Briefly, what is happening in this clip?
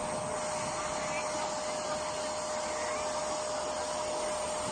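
A motor-driven blower running steadily: an even whooshing drone with a constant hum.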